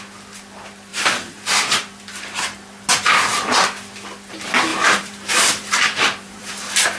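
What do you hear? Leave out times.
Irregular knocks, clicks and rustles of objects being handled and set down, over a steady low hum.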